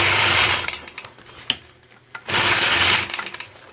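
Longarm quilting machine stitching in two short runs, each about a second long and tailing off at the end.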